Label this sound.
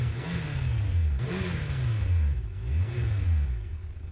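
motorcycle engine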